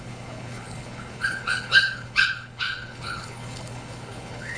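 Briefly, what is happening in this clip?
Young puppies whining and yipping.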